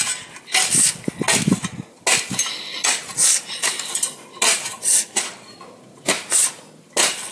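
Metal spade blade jabbing and scraping into lawn soil: about a dozen short, sharp chinks and scrapes at an uneven pace.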